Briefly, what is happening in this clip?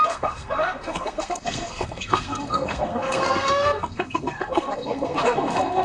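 A flock of domestic chickens clucking and calling without a break, with short sharp clicks scattered among the calls.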